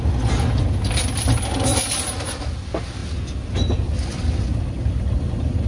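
Fishing boat's engine running steadily with a low rumble, and water churning behind the boat as the trawl net is paid out. A couple of short knocks from the rope and gear come around the middle.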